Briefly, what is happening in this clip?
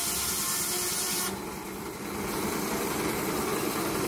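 Large belt-driven circular sawmill blade spinning and sawing a log. There is a loud high hiss while the blade is in the wood.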